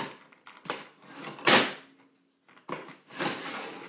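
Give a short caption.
A metal pan with a lid knocking and scraping against the gas hob's pan supports in scattered clanks as a dog tugs it by the handle.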